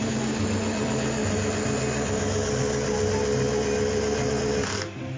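Cordless drill running steadily as it bores a hole through a wooden rail, then stopping suddenly near the end.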